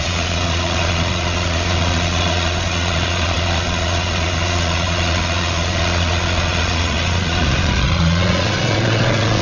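Off-road truck's engine running steadily under load as it churns through deep mud, with a broad hiss. About seven and a half seconds in, the engine note changes and rises as it revs.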